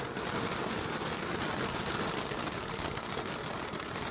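Ground firework fountain burning with a steady, faint hiss of spraying sparks.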